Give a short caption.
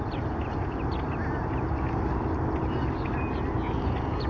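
Birds calling: short, scattered calls from a wetland flock over a steady low rumble.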